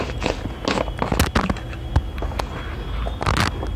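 Thick blended pigeon-pea soup simmering in a pan, its bubbles bursting with irregular pops and crackles, a quick cluster about one and a half seconds in and another about three and a half seconds in.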